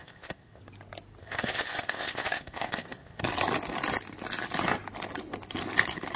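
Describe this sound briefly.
Thin clear plastic bags being crinkled and pulled open by hand to unwrap miniature toy pieces.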